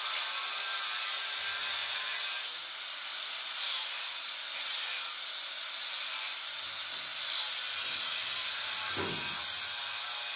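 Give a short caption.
Angle grinder with a thin disc grinding the steel fingers of a harvester auger, a steady whine over a hiss of metal grinding. The motor's pitch sags and recovers as the disc bites in and eases off.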